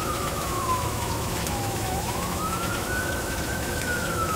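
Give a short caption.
A faint siren wailing.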